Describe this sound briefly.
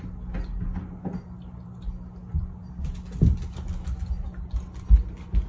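Sleeping Jack Russell puppies stirring and waking in a fleece dog bed: scattered small clicks, taps and rustles.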